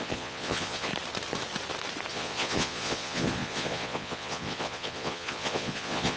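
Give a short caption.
Steady rain pattering.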